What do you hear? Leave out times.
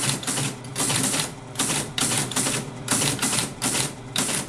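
Teletype Model 33 ASR being typed on: its printing mechanism and paper-tape punch clatter in fast runs of characters, with short pauses between runs, over the steady hum of its running motor.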